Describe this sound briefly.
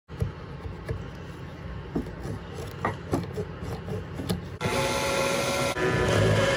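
A few scissor snips and rustles as carpet is trimmed.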